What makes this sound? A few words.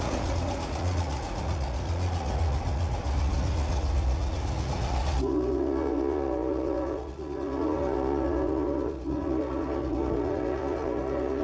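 train horn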